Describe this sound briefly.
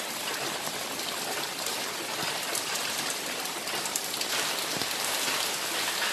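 A downpour of rain falling steadily as an even, dense hiss.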